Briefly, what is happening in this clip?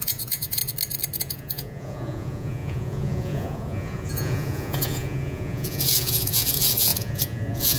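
Small metal tool clicking and scraping against a freshly cast aluminum piece, picking off the plaster mold.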